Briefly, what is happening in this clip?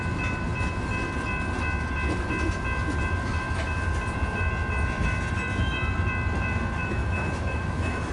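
Freight cars (tank cars and covered hoppers) rolling past on steel wheels: a continuous low rumble with scattered wheel clicks over the rail joints. A steady high-pitched ringing of several pitches runs underneath the whole time.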